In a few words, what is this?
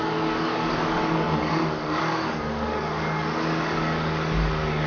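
vacuum cleaner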